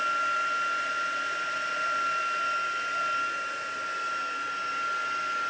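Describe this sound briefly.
Handheld craft heat tool blowing steadily, a rushing air sound with a constant high motor whine, as it dries ink on a card.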